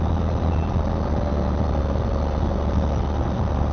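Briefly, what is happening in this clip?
Car engine idling with a steady low hum, heard from inside the cabin through a dash camera's small microphone; the hum shifts pitch slightly a few times.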